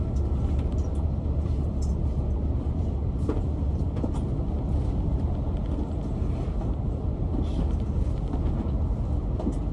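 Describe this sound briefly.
Cabin of a Volvo B8L double-decker bus running steadily: a low drone from its Volvo D8K-350 diesel engine together with road noise, with scattered faint clicks and rattles.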